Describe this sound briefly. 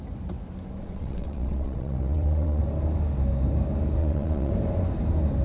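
Car interior noise: a low engine and road rumble, quiet while the car stands in traffic.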